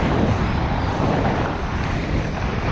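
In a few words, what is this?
wind noise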